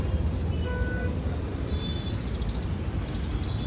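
Steady rumble of road traffic, with a few brief faint high tones over it.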